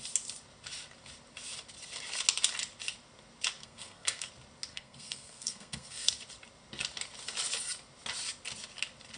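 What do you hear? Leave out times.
A sheet of brown origami paper being folded and creased by hand: irregular crisp crackles and rustles, with a few sharper snaps of stiff paper.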